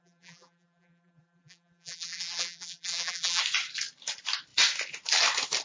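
Foil trading-card pack wrapper crinkling as it is torn open and handled, in a dense run of crackles, with one sharp snap a little before the end.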